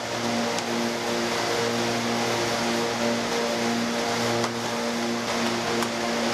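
Food-factory machinery running with a steady hum and rushing noise, with a few light clicks.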